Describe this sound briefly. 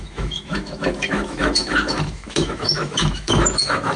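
Small ink brayer rolling back and forth over a carved wooden relief block, giving a sticky, crackling rub from the tacky ink. The rolling stops briefly a few times.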